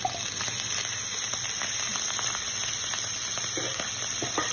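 Pieces of smoked sausage frying in hot olive oil with minced garlic in a non-stick pan: a steady sizzling hiss with scattered small pops.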